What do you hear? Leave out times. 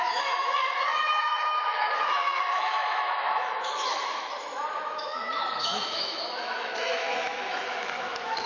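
Basketball game sound in a large sports hall: a ball bouncing on the hardwood court and players' voices calling out.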